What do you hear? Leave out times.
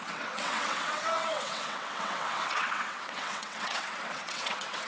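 Ice hockey skate blades scraping and carving on the ice during play, with sticks and puck clattering and players' voices calling out now and then.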